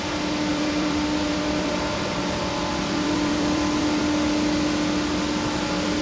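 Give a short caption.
Battenfeld BEX 1-90-30B pipe extrusion line running.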